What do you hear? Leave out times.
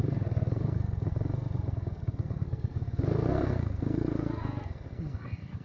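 Dirt bike engine running at low trail speed, rising and falling in pitch as the throttle is worked.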